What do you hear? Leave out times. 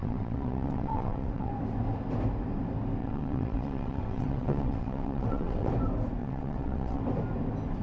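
JR West 223 series 2000-subseries electric train running on the rails with a steady wheel-and-track rumble.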